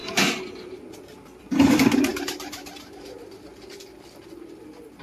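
Domestic pigeons cooing, low and drawn out. Two short loud noises break in, about half a second in and, louder, about two seconds in.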